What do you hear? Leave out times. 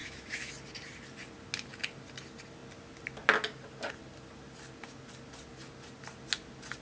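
Small plastic spatula scraping pressed powder makeup out of its plastic compact.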